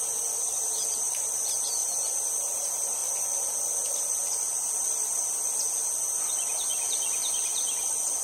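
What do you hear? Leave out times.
Continuous high-pitched drone of cicadas, steady throughout.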